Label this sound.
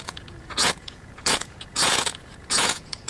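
ferro rod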